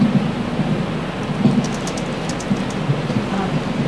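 Room noise of a lecture hall in a pause, with faint rustling and a short run of small clicks about halfway through.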